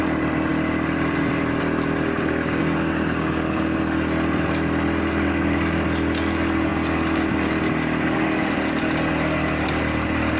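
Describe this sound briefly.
A 1974 Victa Sports 160cc two-stroke lawnmower engine running steadily as the mower is pushed across grass, mowing.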